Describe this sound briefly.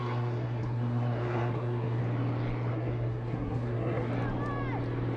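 A steady, droning engine hum.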